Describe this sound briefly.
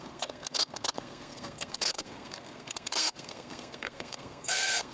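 An 8.5 mm drill bit reaming out the undersized hole of a red 3D-printed plastic knob, the part worked against the bit by hand: irregular scraping, crackling and clicks of plastic being cut, with no motor running.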